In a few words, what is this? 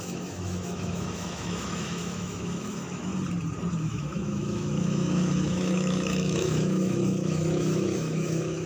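engine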